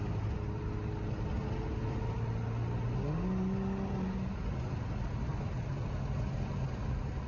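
Infiniti Q50's VR30 twin-turbo V6 heard from inside the cabin, accelerating at highway speed over steady road rumble. Its drone climbs sharply in pitch about three seconds in, holds for about a second, then drops back a little and carries on pulling.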